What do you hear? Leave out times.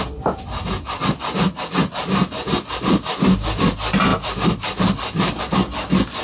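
Rapid, rhythmic scraping strokes of food being worked by hand.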